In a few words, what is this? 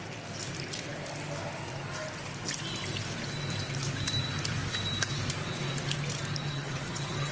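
shower head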